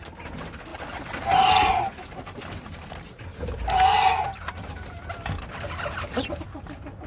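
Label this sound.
bird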